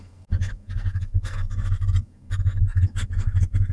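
Marker pen writing on paper in a run of short scratchy strokes, with a brief pause a little after two seconds in.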